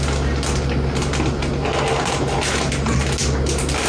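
Plastic zip-top bag crinkling and rustling in irregular crackly clicks as it is handled, over a steady low hum.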